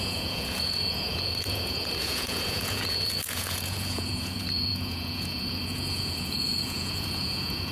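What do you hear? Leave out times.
A steady high chorus of night insects, crickets among them, with footsteps moving through leaf litter and undergrowth and a few sharp snaps.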